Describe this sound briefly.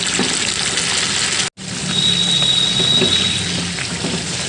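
Chicken pieces cooking in gravy in a kadai, sizzling and bubbling, with a spatula stirring through it now and then.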